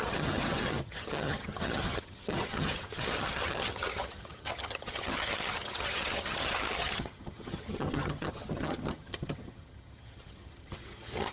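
Camping gear and soft bags being handled and packed into the back of a 4WD: repeated rustling and crinkling with light knocks, a long rustle about halfway through, and a thump near the end.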